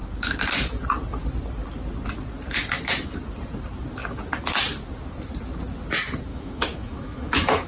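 Close-miked eating sounds at a seafood meal: about six sharp clicks and smacks, spaced irregularly.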